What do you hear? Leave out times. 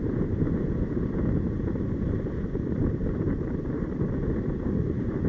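Airflow buffeting an action camera's microphone during paraglider flight.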